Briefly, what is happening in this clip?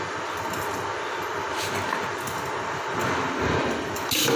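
Pneumatic leather belt stapling machine firing a staple.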